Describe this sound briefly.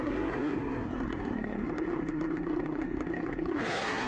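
1982 Yamaha IT465's 465 cc two-stroke single-cylinder engine running under throttle on a dirt trail.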